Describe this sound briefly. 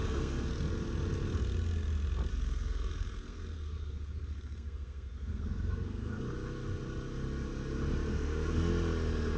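Stels Guepard 850 ATV engine running under load.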